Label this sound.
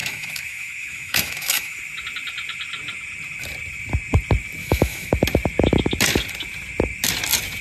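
insect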